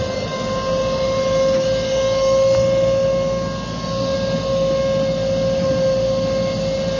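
A steady machine whine holding one pitch with a few fainter overtones, over a hiss of rushing air.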